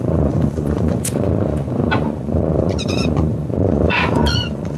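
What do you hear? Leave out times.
Kitten purring, a steady low rhythmic pulse.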